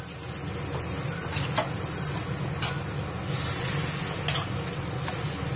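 Beef braising in sauce in a wok over a steady low kitchen rumble. A few sharp clinks of a metal spatula against the wok come scattered through it.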